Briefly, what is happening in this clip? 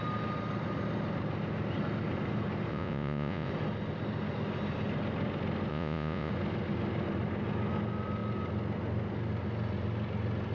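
Two GE diesel-electric freight locomotives, a CP ES44AC leading a UP AC45CCTE, working past with a steady engine drone and the rumble of the train on the rails.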